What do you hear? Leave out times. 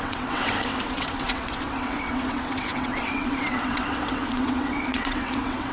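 Small screwdriver working the screws on the back plate of a Mul-T-Lock padlock core: faint scattered metal clicks and scrapes, with a steady low hum underneath.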